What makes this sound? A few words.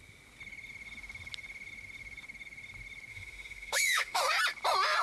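rifle shot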